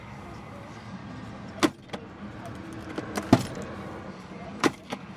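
Glovebox lid in a GAZ 31105 Volga's dashboard being handled and shut. Several sharp clicks and knocks start about one and a half seconds in, the loudest a little past halfway.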